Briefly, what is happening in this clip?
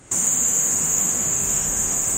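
Whitewater of a creek running high, rushing loudly.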